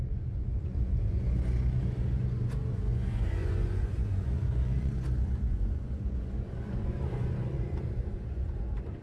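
Truck engine running and road noise heard from inside the cab while driving slowly, a steady low rumble with a couple of brief clicks.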